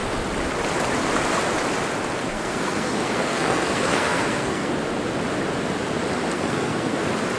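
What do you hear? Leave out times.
Small surf washing up a sandy beach among rocks, each wave swelling and fading in a steady wash. The biggest surges come early.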